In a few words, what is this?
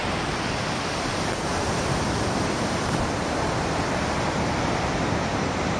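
rushing noise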